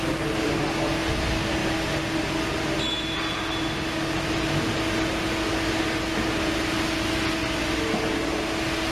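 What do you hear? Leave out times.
A machine running steadily: an even mechanical drone and hiss with a constant hum.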